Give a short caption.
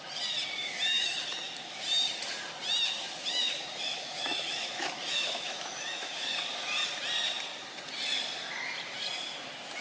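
Many short, high chirping calls in quick succession, each a quick rising-and-falling note, over a steady outdoor background hiss.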